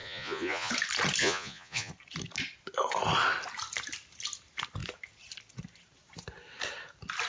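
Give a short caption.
Water splashed onto the face by hand to rinse off shaving cream after a razor shave: a run of irregular splashes and drips.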